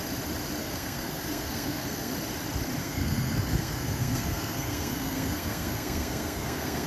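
Police SUV's engine idling close by: a steady low rumble.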